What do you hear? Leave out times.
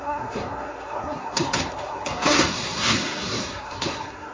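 Sheet-metal front jacket panel of a Burnham Series 2 boiler being worked loose and pulled off.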